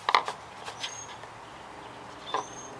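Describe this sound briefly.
Plastic syringe drawing old brake fluid out of a master cylinder reservoir: about three short sucking sounds, each with a brief high squeak.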